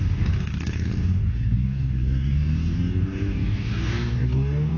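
Loud low rumble of motorcycle engines riding past close by. Over the last few seconds one engine revs up, its pitch climbing steadily as it accelerates away.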